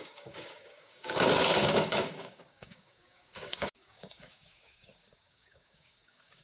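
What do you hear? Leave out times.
Steady high-pitched drone of forest insects.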